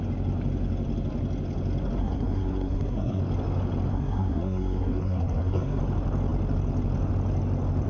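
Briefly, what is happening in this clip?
Boat engine running steadily at low speed, a continuous low droning hum.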